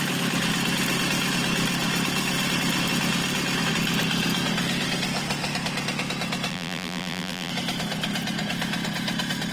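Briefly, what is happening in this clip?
Romet Ogar 205 moped's 50 cc single-cylinder two-stroke engine idling steadily.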